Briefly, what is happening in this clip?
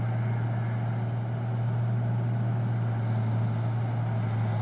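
New Holland 1545 combine harvester running steadily while harvesting rice, a strong low steady hum over the engine and machinery noise. It grows louder as the machine comes close.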